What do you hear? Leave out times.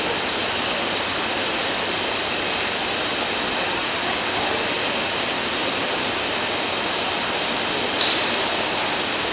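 Open-air football match ambience: a steady, loud hiss throughout, with players' distant shouts and a few sharp ball kicks.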